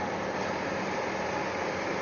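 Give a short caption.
Metal-turning lathe running steadily with a constant hum, spinning a steel shaft on which a bronze bushing is being lapped.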